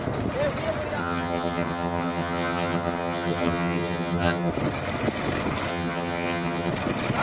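Motorcycle engines running steadily behind a trotting bullock cart, with men's voices calling out over them: one drawn-out call about three and a half seconds in and short high calls near the end.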